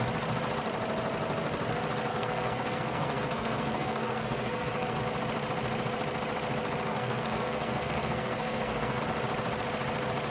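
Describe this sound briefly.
Embroidery machine stitching: a fast, even mechanical chatter over a constant hum, with no let-up.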